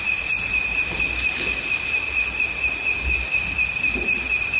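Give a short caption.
A steady, high-pitched insect trill over a low, uneven rumble of background noise.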